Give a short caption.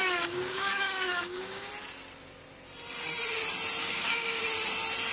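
Flex-shaft rotary engraver with a tungsten bit running and cutting a dotted texture into an acacia-wood axe handle.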